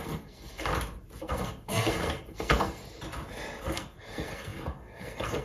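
Irregular scraping and knocking of a metal tube socket being twisted against a stuck cartridge retainer in a brass tub-filler valve body; the retainer does not budge.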